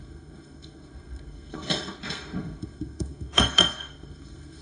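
A metal spoon scraping avocado flesh out of its skin, then two sharp ringing clinks as the spoon is struck against a stone molcajete bowl.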